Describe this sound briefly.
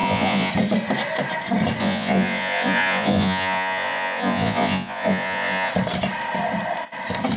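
Scattered small clicks and rubbing from a toilet's angle-stop shutoff valve being turned and handled with a gloved hand. The valve's packing is loose and leaking at the packing nut.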